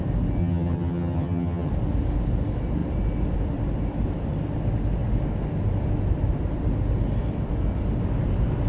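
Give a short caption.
Steady street ambience with traffic hum.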